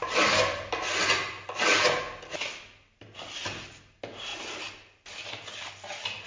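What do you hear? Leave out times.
Hand tools shaving wood in quick repeated scraping strokes, a hand plane taking long shavings off a board, with brief pauses between runs of strokes.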